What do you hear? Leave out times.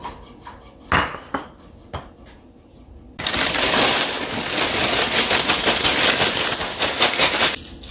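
Breakfast made at a kitchen counter: knocks and clinks of a ceramic bowl being handled.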